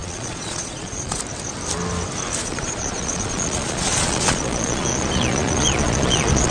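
Savanna ambience: insects trilling steadily on one high note, with a few short rasping strokes as a zebra crops grass in the first half. From about five seconds in, a bird calls a run of short falling chirps, about two a second.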